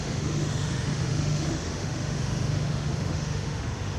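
A steady low motor hum, like an engine running nearby, over an even background hiss.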